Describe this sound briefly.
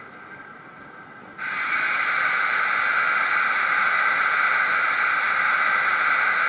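Loud steady steam hiss from a DCC sound decoder in a model LNER P2 steam locomotive standing still.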